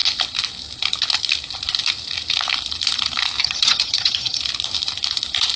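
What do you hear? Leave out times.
Crackling fire: a dense, irregular patter of small snaps and pops, some sharper than the rest.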